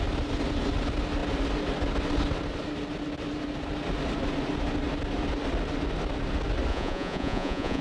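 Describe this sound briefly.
Steady launch-pad ambience of a fuelled Falcon 9 venting liquid oxygen: an even hiss and low rumble with a constant hum underneath.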